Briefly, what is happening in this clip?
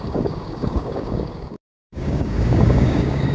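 ScotRail diesel multiple units: one runs along the platform with wheel-on-rail noise and its diesel engine running.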